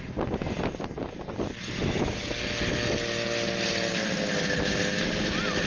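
Vintage two-stroke snowmobile engine running as the machine approaches, growing louder, its pitch sagging a little in the second half as it slows to a stop.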